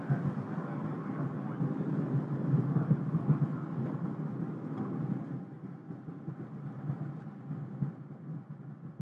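Steady rushing rumble of a Space Shuttle solid rocket booster in powered flight, heard from the booster's own onboard camera. It dies away over the last few seconds as the booster burns out at separation.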